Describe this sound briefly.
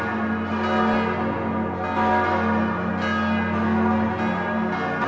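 Full peal of the St. Blasien cathedral's church bells: several bells ringing together, their strokes overlapping in a continuous, loud, many-toned sound.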